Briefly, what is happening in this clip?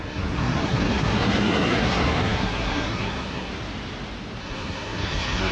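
Ocean waves washing in.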